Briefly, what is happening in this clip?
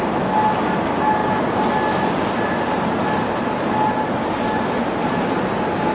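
Steady running noise aboard a moving sightseeing ship: the engine's hum and water rushing past the hull, with a faint steady whine over it.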